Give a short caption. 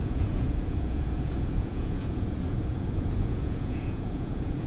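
Diesel railcar running along the line, a steady low rumble of engine and wheels on rail.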